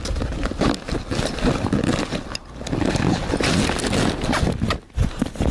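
Vinyl-coated polyester lining of a backpack's main compartment crinkling and rustling as it is handled, in irregular bursts, with a brief pause about five seconds in.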